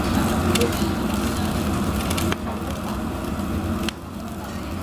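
Raw beef ribs sizzling on a tabletop grill: a steady hiss with a few sharp crackles, dropping suddenly in level twice, about two and a half and four seconds in.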